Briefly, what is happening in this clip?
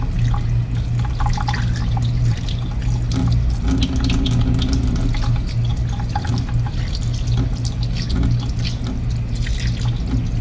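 Tap water running into a stainless steel sink and splashing over hands and fish being rinsed, with a steady low hum underneath.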